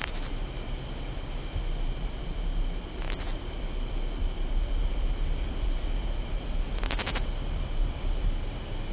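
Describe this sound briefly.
Katydid calling.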